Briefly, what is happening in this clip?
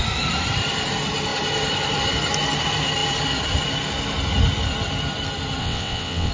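Electric drive motors and gearboxes of a kids' battery-powered ride-on 4x4 toy truck whining as it drives.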